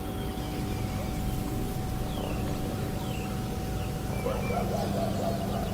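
Outdoor ambience: a steady low hum with a few faint, short bird chirps scattered through it.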